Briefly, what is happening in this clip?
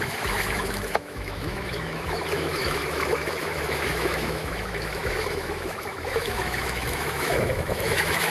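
River water rushing and sloshing around a camera held half-submerged at the surface of a shallow, rocky stream.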